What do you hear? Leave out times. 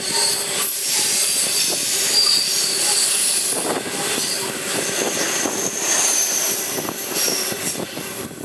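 Coal hopper wagons rolling past on a curve, wheels squealing against the rails over a steady clatter of wheels on track.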